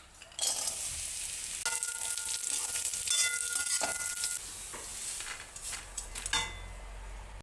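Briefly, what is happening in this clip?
Dried fruit frying in ghee in a metal kadhai, sizzling as a spatula stirs and scrapes it against the pan.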